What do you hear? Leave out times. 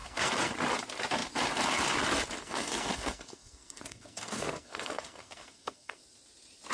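Bundles of long red beans rustling as they are lifted and laid into a woven bamboo basket, with scattered light taps and clicks.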